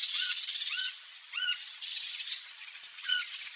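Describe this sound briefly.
Green-barred woodpecker calling.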